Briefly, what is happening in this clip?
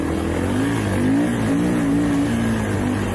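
Snowbike (a dirt bike converted to a snow track and front ski) engine running under load while riding through snow, its pitch rising and falling continually with the throttle.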